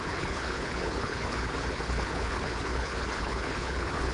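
Fast stream water rushing steadily over rocks in a small cascade into a pool.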